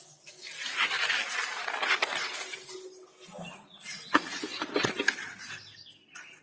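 Leaves and branches rustling as figs are picked by hand, with a few sharp clicks about halfway through.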